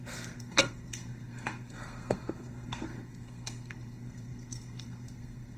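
Sparse light clicks and taps, the sharpest about a second in, over a steady low hum.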